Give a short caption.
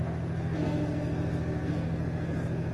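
Steady drone of a KiHa 48 diesel railcar running along the line, heard from inside the passenger car, with faint clicks from the track now and then.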